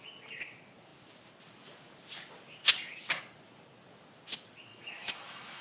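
A few short, sharp clicks and knocks, the loudest about two and a half seconds in, then a cloth duster rubbing across a chalkboard near the end.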